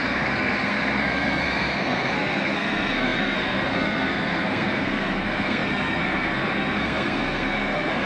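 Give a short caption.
Airbus A320's jet engines running at idle: a loud, steady rush with a faint high whine laid over it.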